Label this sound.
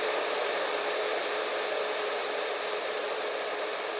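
white noise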